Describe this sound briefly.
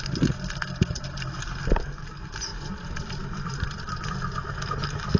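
Underwater sound picked up through a camera's waterproof housing: a steady low hum and water rushing, with scattered sharp clicks.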